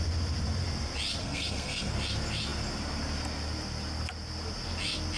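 A bird's call: five short scratchy notes in quick succession, a sharp click, then two more notes, over a steady high insect drone.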